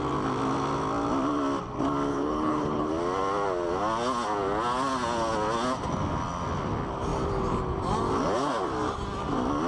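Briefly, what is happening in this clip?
Dirt bike engine, heard from on board, revving up and falling off again and again as it is ridden round a motocross track, with wind noise over it.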